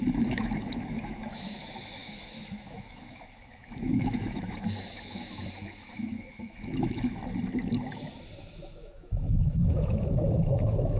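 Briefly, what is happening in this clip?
Scuba regulator breathing underwater: a short hiss on each inhale.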